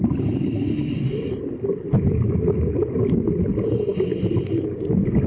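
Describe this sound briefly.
Scuba diver's regulator breathing underwater.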